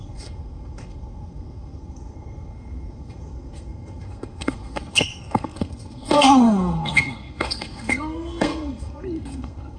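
Tennis rally on a hard court: a few sharp ball strikes and bounces in the second half. The loudest is a racket hit about two-thirds of the way in, with a loud grunt from the hitter that falls in pitch. Another hard hit with a short grunt comes near the end.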